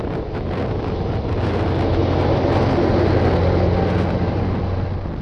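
Heavy military truck engine running as the truck drives past towing a field gun, growing louder to a peak about halfway through and then fading. Wind buffets the microphone.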